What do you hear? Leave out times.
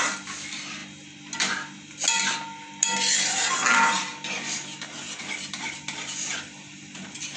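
Steel ladle scraping and clinking against metal pans as cooked dal is scooped out of the pressure-cooker pan into a steel kadhai and stirred into the fried masala.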